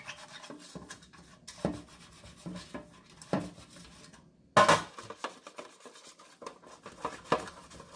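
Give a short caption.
Metal baking pan being handled and greased with olive oil: irregular clatters and knocks of the pan with faint rubbing between them.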